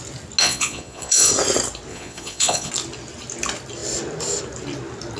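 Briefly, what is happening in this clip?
Eating utensils clinking and scraping against a ceramic bowl.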